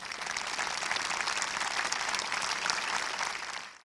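Audience applauding: a dense patter of many hands clapping that swells up at the start, holds steady, then cuts off suddenly near the end.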